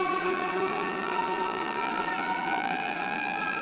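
Several sustained howling tones sounding at once over a faint hiss, each drifting slowly up or down in pitch. This is typical of audio feedback from streaming software picking up its own output.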